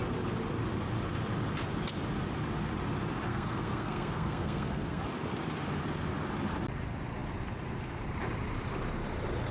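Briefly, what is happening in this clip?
Diesel engines of heavy earthmoving machines running among road traffic, a steady low rumble.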